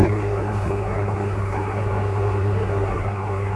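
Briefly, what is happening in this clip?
A vehicle driving, heard from inside the cab: steady engine and road rumble.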